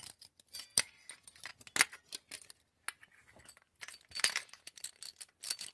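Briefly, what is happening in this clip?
Iron pieces being moved about: irregular sharp metallic clinks and scrapes.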